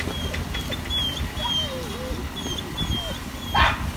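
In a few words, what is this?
animal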